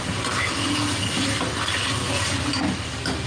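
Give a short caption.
Metal ladle stirring masala frying in a metal pressure cooker.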